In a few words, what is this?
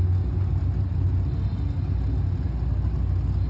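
truck engine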